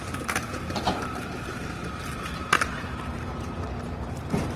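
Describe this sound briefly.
Manhattan street ambience: a steady hum of traffic with scattered knocks and clicks, and a faint tone that slowly rises and falls over and over, like a distant siren wail.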